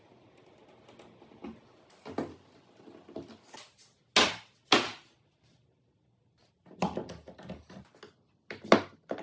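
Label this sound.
clamp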